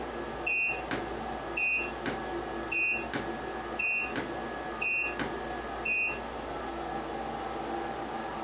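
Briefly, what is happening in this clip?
Elinchrom BXRI 500 studio flash heads fired over and over, each sharp click paired with a short high beep, the flash's signal that it has recycled and is ready.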